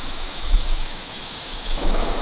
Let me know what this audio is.
Soundscapes > Nature
Bats in Lod Cave, Thailand (March 10, 2019)
Recording of bats flying and echoing inside Lod Cave, Thailand. Natural reverb, high-frequency squeaks, and cave ambiance.